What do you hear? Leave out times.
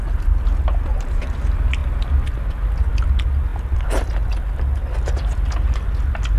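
A person slurping and chewing spicy instant noodles.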